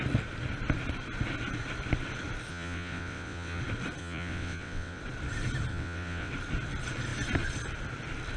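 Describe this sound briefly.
Wind buffeting the microphone over surf washing around the rocks, a steady rough rumble with a thin, steady whine underneath.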